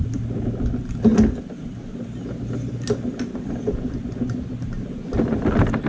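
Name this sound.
carburetor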